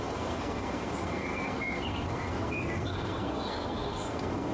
Highgate, London, UK - Highgate Allotments - Plot E1
Birdsong on the Allotment - A1 and North Hill traffic in the background. Recorded using an Audio Technica AT8022 into a Zoom H4